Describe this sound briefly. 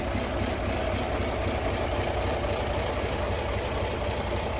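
Engine of a 1967 Scania Vabis LS 76 hot-rod truck idling steadily.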